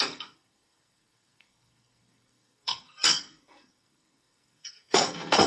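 A metal spoon clinking and knocking against ceramic dishes in a few short strokes, with a louder double clatter about five seconds in.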